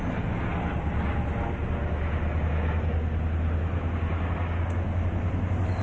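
MARC commuter train beside the platform, giving a steady low hum and rumble that swells slightly after a couple of seconds.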